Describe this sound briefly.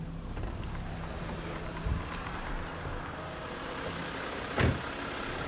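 Range Rover Sport's engine idling steadily.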